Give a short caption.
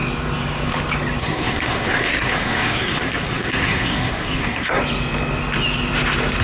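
Kitchen knife cracking through the crisp wafer sheets of a frozen ice-cream cake.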